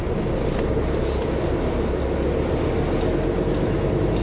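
HGV's engine and road noise heard from inside the cab: a steady low drone while the truck drives on, with a few faint light clicks.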